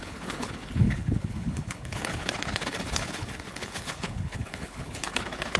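Pigeons cooing, low soft calls repeating on and off, with scattered sharp clicks over them.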